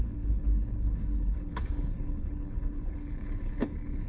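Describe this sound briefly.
A car's engine and road noise heard from inside the cabin while driving slowly: a steady low rumble with scattered short clicks and knocks.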